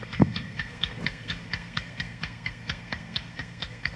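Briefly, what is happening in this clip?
A clock ticking steadily and evenly over a low, steady hum.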